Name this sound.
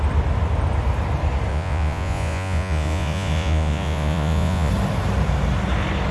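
vehicle engine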